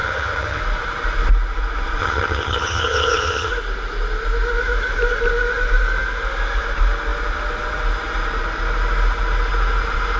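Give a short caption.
Electric go-kart motor whining, its pitch climbing again and again as the kart accelerates and falling back between, over a steady low rumble.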